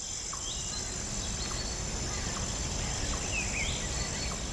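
Outdoor ambience: a few short bird chirps scattered over a steady high-pitched whine and a low rumble.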